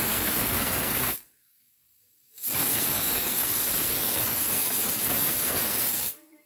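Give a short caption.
Pressure cooker whistling: two loud rushes of escaping steam from the weight valve.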